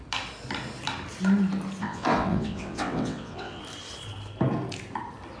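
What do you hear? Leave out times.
Noodles being slurped and chewed, with chopsticks clicking and scraping against plates.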